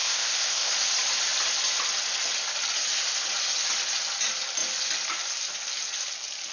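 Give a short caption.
Ground onion-and-tomato paste sizzling loudly as it hits hot oil and mustard seeds in a stainless steel kadai.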